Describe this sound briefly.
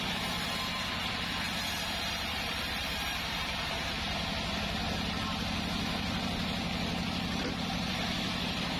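Band sawmill running steadily while wadang timber is sawn: a constant machine drone with a few sharp knocks of wood on the saw table.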